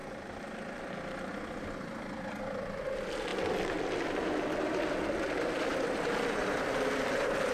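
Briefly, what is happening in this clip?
An engine-driven vehicle passing by.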